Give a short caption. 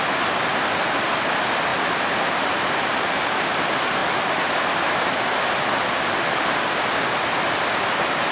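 Small, fast stream cascading over rocks: a steady, unbroken rush of water.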